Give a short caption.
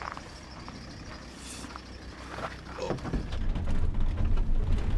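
A van pulls up on a snowy road with its engine running.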